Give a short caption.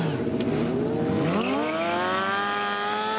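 Yamaha R6 sportbike's inline-four engine held at high revs while the rear tyre spins in a burnout.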